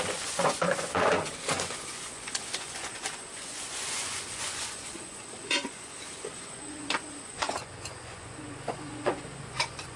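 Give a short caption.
A steady high insect whine over a faint rustle.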